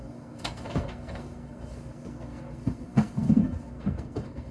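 Scattered knocks and clicks of a freezer door and plastic storage containers being handled, a few about a second in and a louder cluster with a dull thud a little after three seconds, over a steady low hum.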